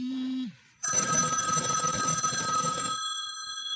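A telephone-bell-like ring, loud: a clattering ring of about two seconds whose ringing tones hold on after the clatter stops. It is preceded by a short tone that rises and is held for under a second at the start.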